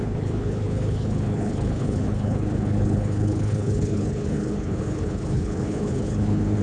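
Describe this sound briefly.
Craftsman gas walk-behind lawn mower engine running steadily while cutting grass, growing louder as it comes closer.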